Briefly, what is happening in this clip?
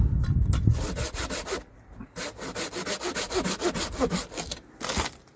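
Hand saw cutting through a tree branch in quick, steady back-and-forth strokes, with a couple of short pauses.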